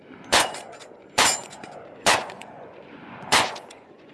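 Five shots from a Coonan .357 Magnum 1911 pistol, fired at an unhurried pace of about one a second.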